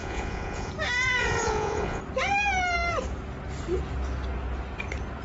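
Domestic cat meowing twice, a falling meow followed by a shorter arched one, begging for the treats being handed out.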